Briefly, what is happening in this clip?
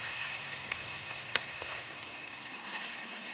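Freshly burnt, melted Motorola cell phone sizzling and crackling in an opened microwave.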